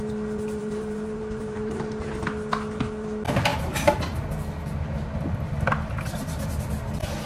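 Steady electrical hum, with scattered light knocks, clicks and rustling of things being handled on a kitchen counter.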